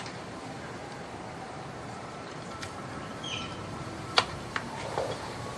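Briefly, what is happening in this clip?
Moser PCP air rifle being fired at a target.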